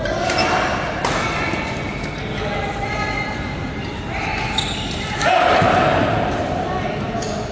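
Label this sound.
badminton racket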